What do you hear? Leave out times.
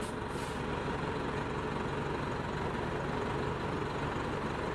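NovaBus RTS transit bus with a Detroit Diesel Series 50 diesel idling.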